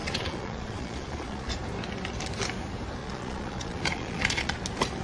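Foil wrapper of a cream cheese block being handled over a skillet: soft crinkles and light ticks, sparse at first and busier near the end as a wire whisk scrapes the last of the cheese off the foil.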